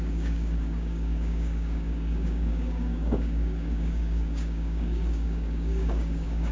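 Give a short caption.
Steady low hum of a window-type room air conditioner, with faint scattered clicks.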